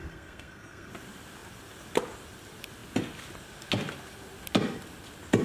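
A long pole jabbed repeatedly into a hole at the foot of a concrete wall, digging it open: five sharp knocks about a second apart, starting about one and a half seconds in.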